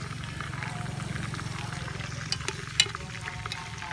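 Dark Coca-Cola sauce steadily sizzling and bubbling around a whole chicken in a metal pot, with a few sharp clicks, the loudest about three seconds in.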